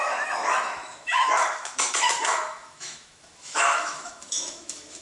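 Small puppy barking in about five short bursts.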